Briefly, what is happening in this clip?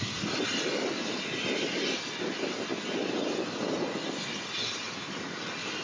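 A steam train running on the track, a steady rush with a hiss of steam.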